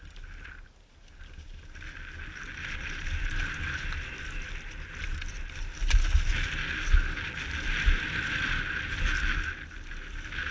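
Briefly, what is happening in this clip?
Mountain bike descending a dirt and rock trail, heard from a helmet-mounted camera: wind rushing over the microphone, tyres on dirt and the bike rattling, with sharp knocks over rocks.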